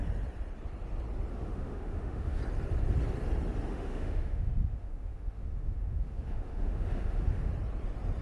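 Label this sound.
ocean waves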